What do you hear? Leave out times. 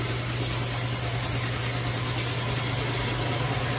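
Pressure washer running steadily, a constant motor-and-pump hum under the hiss of its water jet spraying across the fins of an automotive A/C condenser.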